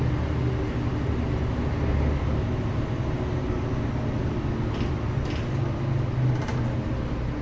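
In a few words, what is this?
bus engine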